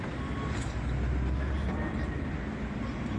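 Low rumble of a motor vehicle engine nearby, swelling about halfway through, with faint short high beeps.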